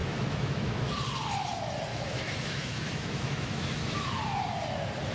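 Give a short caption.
Blast furnace tapping: a loud, steady rushing noise with a low hum as molten iron runs from the taphole amid spraying sparks.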